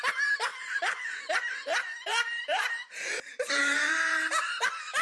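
A person laughing hard in a long run of short "ha" bursts, about two to three a second. There is a longer drawn-out note about three and a half seconds in, then quicker bursts near the end.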